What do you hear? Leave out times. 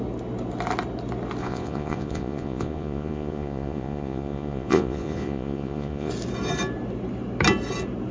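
A slotted plastic spatula scraping and knocking against a nonstick frying pan in short strokes, about half a dozen times, over a faint steady hum.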